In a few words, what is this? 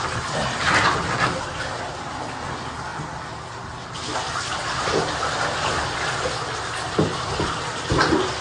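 bathtub water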